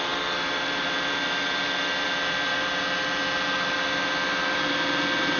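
Robot vacuum (iRobot Roomba 960) running, a steady motor whir over a hiss that holds an even pitch and level throughout.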